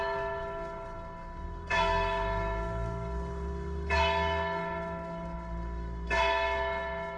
Christmas evening but no mass in the village. SD-702/Me-64 NOS.
Niévroz, France